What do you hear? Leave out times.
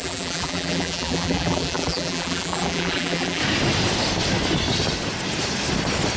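VL11.8 electric locomotives hauling a freight train past at close range.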